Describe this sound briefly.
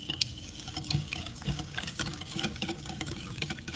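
A wire whisk beating egg, sugar and melted butter in a glass bowl, its wires clicking and tapping rapidly against the glass.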